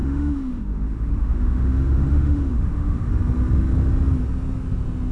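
Honda CBR500R's parallel-twin engine and exhaust pulling under way: the revs rise and drop sharply, just under a second in and again near the middle, as it shifts up, then hold fairly steady.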